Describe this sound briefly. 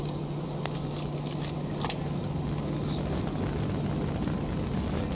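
Steady hum of an Airbus A320-family jet's engines and air systems, heard inside the cabin while the airliner taxis, with a constant low drone.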